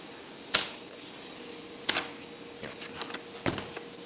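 Several short, sharp crackles and taps of self-adhesive vinyl film and its paper release liner being handled and lifted off a shelf board, over a steady faint hum.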